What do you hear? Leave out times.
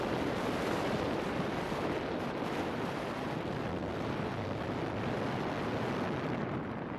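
Wind and road noise of a car moving along a highway, a steady rushing that swells and eases, with wind buffeting the microphone.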